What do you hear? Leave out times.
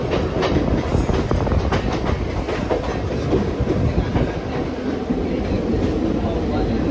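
Mumbai suburban electric train running, heard from its open doorway: a continuous rumble with the wheels clattering over rail joints and crossings.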